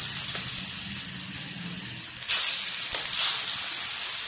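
Small punugulu made from vada batter deep-frying in hot oil in an aluminium kadai: a steady sizzle with brief louder crackles about two and a half and three and a half seconds in.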